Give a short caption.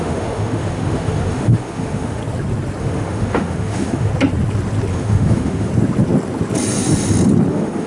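Wind buffeting the microphone over the rush and hiss of water along the hulls of a Tricat 25 trimaran under sail.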